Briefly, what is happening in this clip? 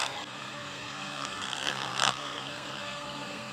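Radio-controlled helicopter running at a distance, a steady droning hum from its rotor.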